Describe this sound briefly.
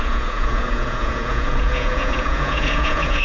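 Snowmobile engine running steadily while riding along the track.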